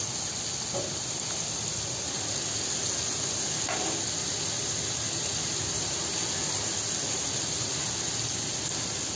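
Gulab jamun dough balls deep-frying in hot oil in a pan: a steady sizzle of bubbling oil, with a couple of small clicks.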